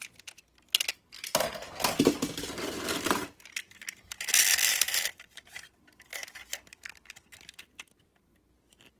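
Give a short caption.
Die-cast toy cars being handled close to the microphone: scattered small clicks and taps of metal and plastic.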